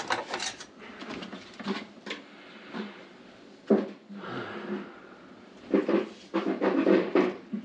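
Irregular knocks and clatter of household objects being handled and set down, busier near the end.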